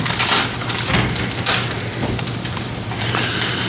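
A few faint clicks and taps of a laptop keyboard being pressed, over a steady low room hum.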